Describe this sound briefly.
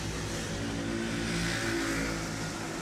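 A motor vehicle's engine running steadily, with voices in the background.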